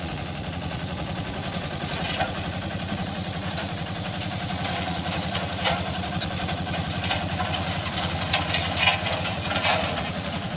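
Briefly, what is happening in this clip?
Bomag BW 120 AD-3 tandem roller's diesel engine running steadily as the roller drives slowly.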